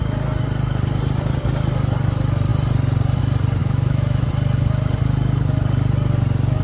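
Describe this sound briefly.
Motorcycle engine running steadily while the bike rides along a dirt track, an even low drone.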